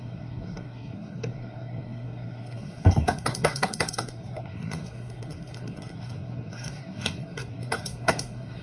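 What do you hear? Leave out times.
Metal measuring spoon clinking and tapping against a ceramic bowl while measuring and stirring soy sauce.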